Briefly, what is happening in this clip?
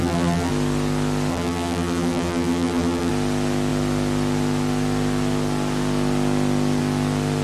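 Steady hum of several held tones over a faint hiss, with no other events.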